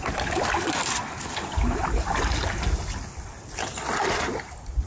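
Kayak paddle strokes splashing and dripping in a narrow marsh channel, coming in three bursts, with dry shrubs and reeds rustling as the boat and paddle brush through them.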